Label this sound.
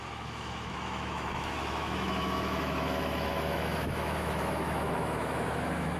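tractor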